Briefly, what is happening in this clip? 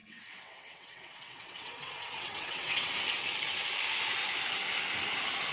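Masala-coated potato slices sizzling as they are tipped into hot oil in a kadai.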